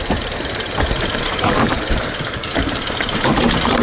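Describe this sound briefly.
Mountain bike descending rough singletrack: tyres rolling over dirt, rocks and roots, with the chain and frame rattling and sharp knocks from hits.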